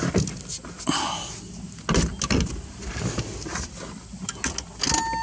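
Clicks, knocks and rattles of a Chevrolet pickup's ignition being worked with vise grips, with the loudest clicks about one and a half seconds in. About four and a half seconds in, a sharp click sets off a steady whine and low rumble as the starter cranks the 350 V8 for a cold start.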